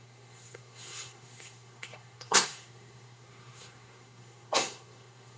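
Newborn baby making two short, sharp huffs about two seconds apart, the first the louder, with softer snuffling breaths before them.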